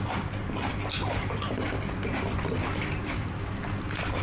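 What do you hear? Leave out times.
Close-miked eating by hand: wet chewing and lip smacks, with squelches of fingers tearing apart a whole spiced curry chicken.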